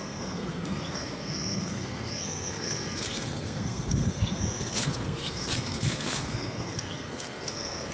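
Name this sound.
songbird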